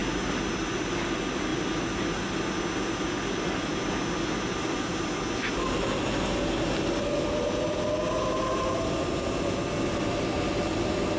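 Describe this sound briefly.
Trains running at a station platform: a steady engine rumble throughout.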